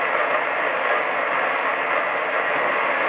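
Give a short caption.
Medium-wave AM radio receiver hiss: a steady band of static with faint steady whistles in it and no programme audible.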